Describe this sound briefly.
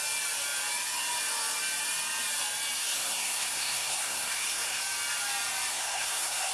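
A few sharp knocks.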